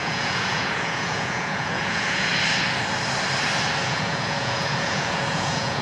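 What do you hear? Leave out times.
Twin tail-mounted turbofan engines of an RCAF CC-144 Challenger jet running with a steady whine and rush while taxiing.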